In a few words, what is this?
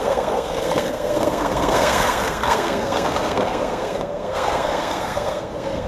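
skateboard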